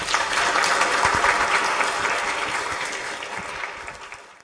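Audience applause: many people clapping, easing off over the last seconds and then cutting off abruptly near the end.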